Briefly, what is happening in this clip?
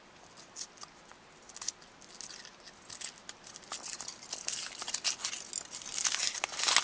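Foil wrapper being peeled by hand off a Kinder Surprise chocolate egg, crinkling and tearing in quick crackly bursts.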